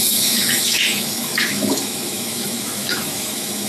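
Tap water running into a bathroom sink while water is splashed onto the face to rinse off facial cleanser, with a few separate splashes. The water gets somewhat quieter about halfway through.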